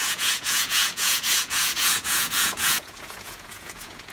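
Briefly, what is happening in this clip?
Hand sanding.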